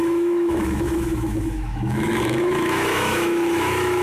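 Ford F-250 pickup engine running, heard right at the exhaust pipe: a loud, steady exhaust note that sags about two seconds in and climbs back up.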